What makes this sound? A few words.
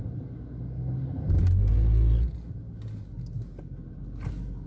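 car wash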